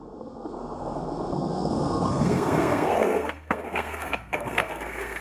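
Skateboard wheels rolling over concrete, growing louder for about three seconds as the board rides up a steep concrete bank. The rolling drops away suddenly, followed by several sharp clacks of the board.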